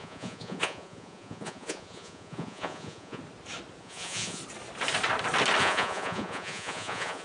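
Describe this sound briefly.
Large sheets of paper rustling and sliding as they are handled and laid out on a table.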